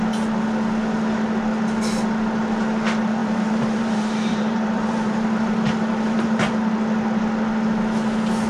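Steady machine hum: one constant low tone over an even haze of noise, with a few faint clicks from handling things on the workbench.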